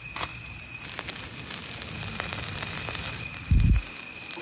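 Split mackerel grilling in a wire grill basket over hot charcoal: a steady sizzle with scattered small crackles and pops from the coals. A single dull low thump comes near the end.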